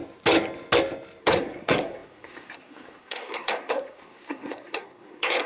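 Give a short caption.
Spanners turning and knocking on the steel bolts of a winch's roller fairlead.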